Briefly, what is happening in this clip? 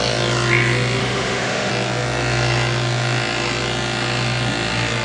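Andis two-speed electric dog grooming clippers running with a steady hum as they shave a matted coat down to the skin.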